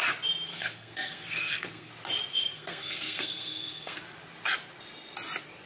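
Spatula stirring moist flattened rice in a kadhai: irregular scrapes and clinks against the pan, several with a brief ring.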